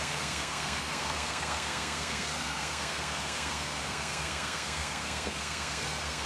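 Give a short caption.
Loud, steady rush of high-volume water flow from big-flow fire pumps and monitor streams, with a low hum underneath, starting abruptly just as the audio begins.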